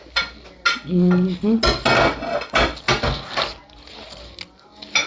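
Banana-leaf wrapper of a chocolate moron (Leyte sticky rice cake) rustling and crackling in short bursts as it is peeled back, loudest about one and a half seconds in. Eating sounds and a brief hum are mixed in.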